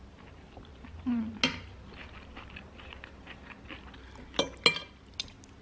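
Metal spoon and fork clinking and scraping on a ceramic plate, a sharp clink about one and a half seconds in and a quick cluster of clinks near five seconds, with quiet chewing between.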